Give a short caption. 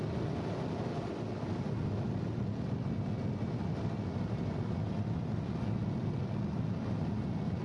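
Steady rush of air around a glider in flight, heard from inside the cockpit.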